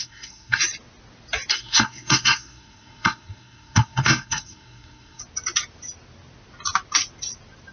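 Scissors trimming the paper edge of a collaged journal cover: a string of short snips at an uneven pace.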